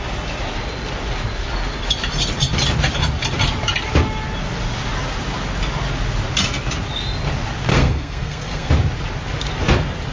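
Steady low rumble of street traffic, with scattered sharp clicks and knocks: a quick run of them about one and a half to two and a half seconds in, and the loudest knock about seven and a half seconds in.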